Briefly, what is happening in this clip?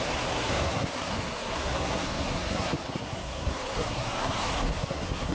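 Rushing, churning water of a small river riffle, a steady hiss of whitewater, with wind gusting on the microphone.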